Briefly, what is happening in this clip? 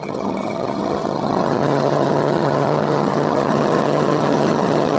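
Boat motor running: a steady low hum.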